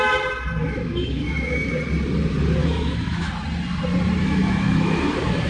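Road traffic running steadily, with a vehicle horn honking for under a second at the start and briefly again near the end.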